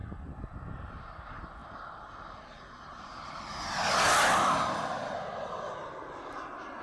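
A model Grumman Cougar jet making a fast low pass. Its jet sound swells to a loud whoosh about four seconds in, then drops in pitch as it goes away.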